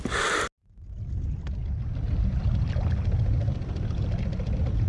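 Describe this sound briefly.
Scattered clicks and rustles of a caught fish being handled.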